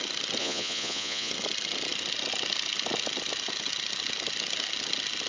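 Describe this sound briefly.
Boeing N2S-3 Stearman biplane in climbing flight.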